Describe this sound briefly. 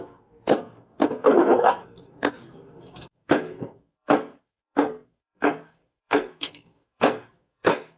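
A hand hammer forging red-hot leaf-spring steel on a steel post anvil.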